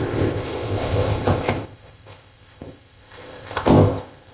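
Box cutter slitting the packing tape along a corrugated cardboard shipping box: a rasping, tearing scrape for about two seconds, then a few light clicks. About four seconds in comes one short, sharp cardboard crack as a top flap is pulled open, the loudest sound.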